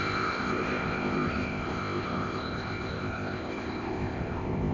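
Steady background noise, a low rumble with hiss over it and a faint high whine that fades out near the end.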